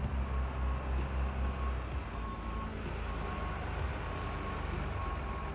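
Diesel engine of a boom crane truck running as it backs up, its reversing alarm sounding a steady train of short, single-pitch beeps about one and a half a second over a deep engine rumble.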